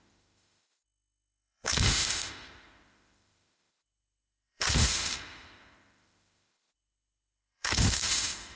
These are series of various flash bulb pop sounds designed by me for the war-themed short film project.
I've decided to create those myself from scratch, because I could not find any proper recordings of those rare vintage flash bulb which were closed lamps that contained a magnesium filament along with oxygen gas that would be ignited and create a significant pop followed by short crackle. Examples and also a reference for these I took from the opening scene of "Watchmen" (film, 2009) directed by Zack Snyder.
Materials from Soundly Pro library.